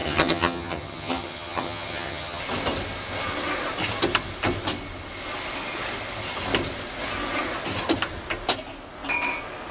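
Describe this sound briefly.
Automatic CNC screen printing machine for goblet wineglasses running: a steady mechanical noise with frequent irregular clicks and clacks from its moving parts, and a faint steady high tone.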